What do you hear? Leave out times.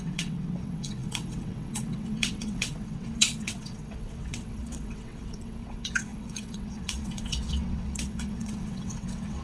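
Close-up chewing and wet mouth clicks of a person eating with their hands, starting on a mouthful of fern shoots, with many small sharp smacks throughout.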